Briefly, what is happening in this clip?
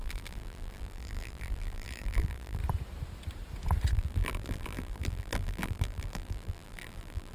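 Irregular knocks, clicks and light splashes as a bass is brought alongside a plastic kayak and lifted aboard, with the fish, rod and hands bumping the hull.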